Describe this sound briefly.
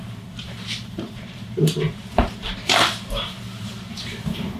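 Chiropractic side-posture adjustment of the low back and pelvis.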